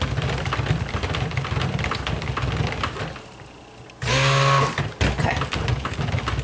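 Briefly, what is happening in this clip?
Immersion stick blender pulsed in a tub of cold-process soap batter: three short bursts of motor whine.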